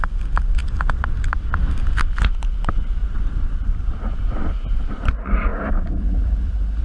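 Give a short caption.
Windsurf board skimming over choppy water, with wind buffeting the microphone as a steady low rumble.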